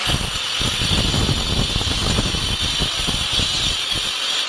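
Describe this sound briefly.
Handheld angle grinder with a cutting disc slicing grooves into a plastered masonry wall.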